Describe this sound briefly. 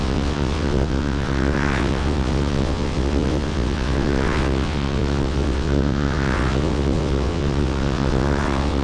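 Car driving on a wet road: steady low rumble of tyres and road noise.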